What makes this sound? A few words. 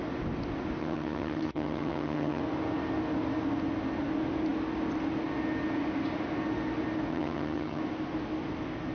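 street traffic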